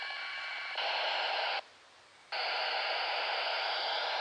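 Static hiss from a Kenwood TH-D74 handheld ham radio's speaker, tuned to the International Space Station's APRS digipeater on the 2-metre band. The hiss cuts out abruptly twice, each time for under a second.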